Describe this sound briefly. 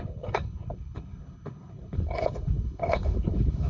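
Kitchen knife chopping raw potato on a plastic cutting board: four sharp knocks of the blade on the board, irregularly spaced, with faint crunching between.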